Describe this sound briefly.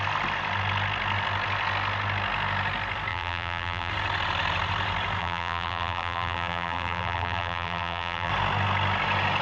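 Two UTB 650 tractors' diesel engines running steadily under load as they pull disc harrows over tilled soil, growing louder as they approach.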